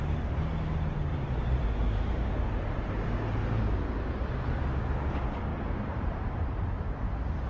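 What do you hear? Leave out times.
A car being driven on a road.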